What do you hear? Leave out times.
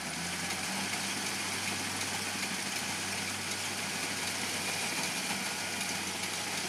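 Kubota DC-70G combine harvester's diesel engine running steadily while the machine cuts rice.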